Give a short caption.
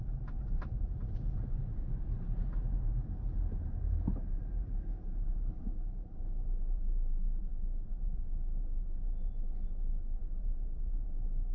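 Car driving, heard from inside the cabin: a steady low rumble of engine and road noise.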